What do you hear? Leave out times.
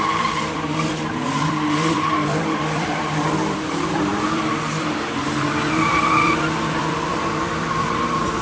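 Drift cars' engines revving up and down while their rear tyres skid and squeal on the tarmac.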